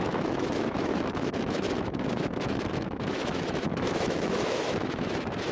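Wind buffeting the microphone of a camera on a moving motorcycle: a dense, gusting rush with no clear engine note.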